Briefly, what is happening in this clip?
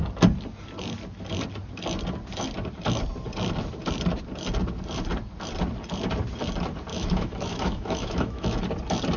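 Socket ratchet clicking in quick, repeated strokes as a bolt is unscrewed.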